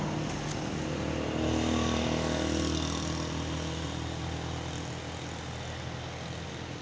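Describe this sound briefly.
A motor vehicle's engine going by.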